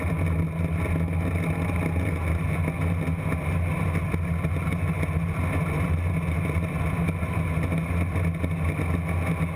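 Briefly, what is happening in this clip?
Dirt-track race car's engine running hard and steady around the track, heard from inside the cockpit, with little change in pitch.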